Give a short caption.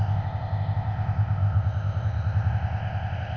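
Saturn S-series sedan's four-cylinder engine held at high revs in a front-wheel burnout, the spinning front tire scrubbing on a wooden board.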